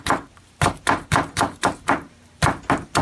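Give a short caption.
Chef's knife slicing food on a cutting board.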